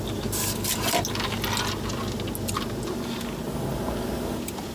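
A person chewing a mouthful of sub sandwich close to the microphone, with soft wet mouth clicks and one sharper click about a second in, over a faint steady low hum.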